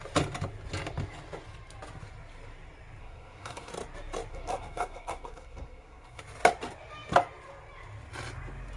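Scissors cutting through a paperboard milk carton: irregular snips and crackles of the board, with two sharper snaps about six and seven seconds in.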